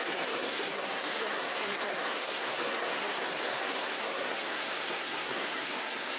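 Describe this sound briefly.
Steady rush of water from a boat moving through calm water, mixed with wind noise on the microphone.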